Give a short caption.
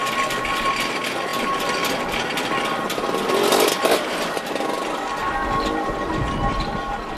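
Steam traction engines running as they drive across a grass arena, with a fast ticking and several steady high tones held throughout.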